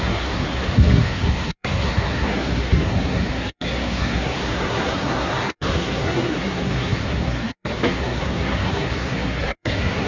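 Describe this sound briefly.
Heavy hurricane rain and wind: a loud, steady rushing hiss of rain driven by hurricane-force gusts, with a few low surges of wind.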